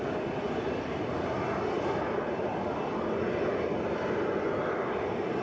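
McDonnell Douglas DC-10 trijet's jet engines running at taxi power, a steady even engine noise as the airliner taxis.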